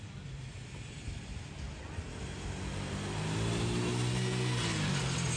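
An SUV driving past on the road: its engine and tyre noise build up, are loudest about four and a half seconds in, and the engine note drops slightly as it moves away.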